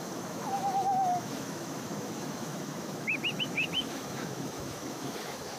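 Two short whistled calls: a wavering tone lasting under a second, then about two seconds later five quick rising chirps.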